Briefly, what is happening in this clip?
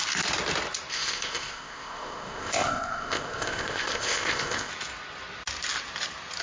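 Kitchen tongs clicking and tapping against a wire-mesh air fryer basket as crispy chicken wings are picked out one at a time. The sharp clicks are irregular, and a few of them ring briefly with a metallic tone.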